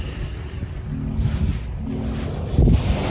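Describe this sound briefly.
Small waves washing onto a sandy shore.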